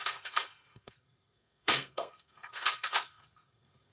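Spring-action airsoft Beretta M12 replica (Dongying M2013, ABS plastic) being cocked by hand and fired shot by shot. It sounds as groups of sharp plastic clacks and snaps about once a second, with short quiet gaps between.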